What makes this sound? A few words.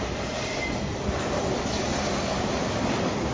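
freight train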